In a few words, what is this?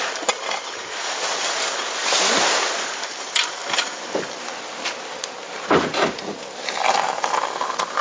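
camp cookware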